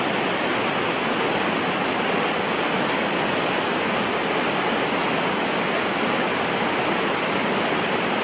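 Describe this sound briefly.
Large waterfall pouring, a steady, unbroken rush of falling water.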